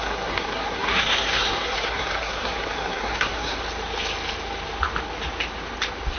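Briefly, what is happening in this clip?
Car engine running nearby.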